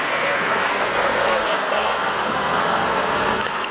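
Jeep Wrangler JK engine running under load as the Jeep drives through a mud pit, its tyres churning through thick mud, easing slightly near the end as it pulls away. Voices can be heard faintly.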